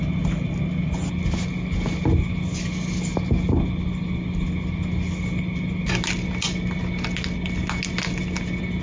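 Baking handling sounds: a silicone spatula working cookie dough in a stainless steel bowl with a few dull knocks in the first half, then parchment paper rustling and several sharp light clicks near the end, over a low steady hum.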